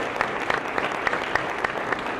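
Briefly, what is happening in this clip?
A crowd applauding, with some louder single claps standing out.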